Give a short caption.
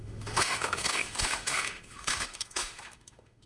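A car tyre rolling slowly over objects and crushing them, in repeated bursts of cracking and crunching.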